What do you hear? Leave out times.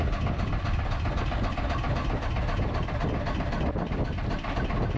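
Strong wind buffeting the microphone: a loud, steady low rumble.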